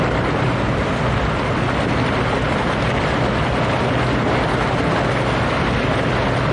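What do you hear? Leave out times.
Passing cargo ship.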